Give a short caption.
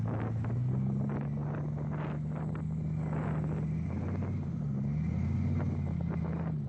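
Truck engines revving under load during a snow recovery, with a lifted pickup straining on a tow line to pull a stuck Chevrolet Blazer out of a snow-filled rut.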